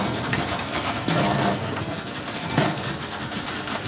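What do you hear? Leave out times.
Potato-processing machinery running loud and steady: a potato strip-cutting machine.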